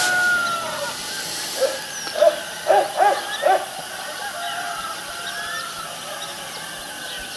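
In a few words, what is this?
animal call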